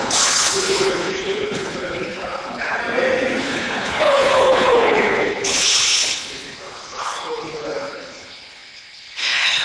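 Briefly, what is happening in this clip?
Men's voices shouting and straining with effort during a heavy barbell back squat.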